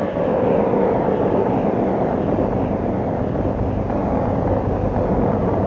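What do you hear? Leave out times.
Outdoor ambience recorded through an apartment window and run through filters and effects in real time. It is a steady low rumble of distant traffic-like noise, with slow sweeps that shift its tone.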